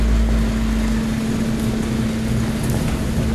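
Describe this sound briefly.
Hydraulic waste press at work. A few knocks come early.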